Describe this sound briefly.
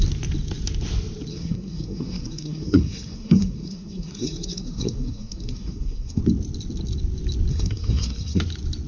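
Water lapping at a bass boat's hull with wind on the microphone, broken by scattered knocks and a metallic jingling of the Alabama rig's wire arms and blades as a bass is swung aboard and handled.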